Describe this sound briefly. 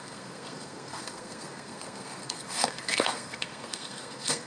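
Tarot cards being drawn from the deck and laid down on a wooden table.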